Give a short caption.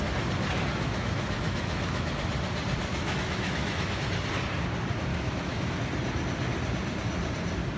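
Steady low rumble of busy road traffic.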